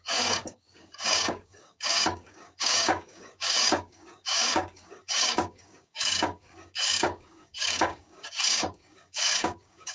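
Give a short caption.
A steel turning tool cutting the inside of a small cherrywood bowl on a pole lathe, giving a rasping scrape with each downstroke as the wood spins against the blade.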